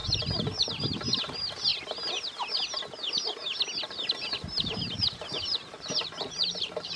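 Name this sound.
chicks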